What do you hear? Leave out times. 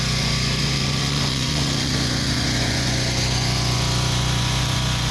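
A steady, unchanging low mechanical hum from a running machine.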